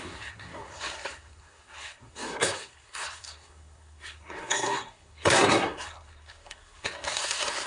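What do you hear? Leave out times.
A small hammer tapping a wood chisel into a wooden board, in irregular knocks and metallic clinks, mixed with the clatter of tools being set down and moved about.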